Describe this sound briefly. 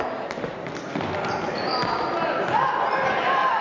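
Basketball bouncing on a hardwood gym floor, with players' sneakers squeaking and footsteps during live play. Shouting voices call out over it, and the whole sound echoes in a large gym.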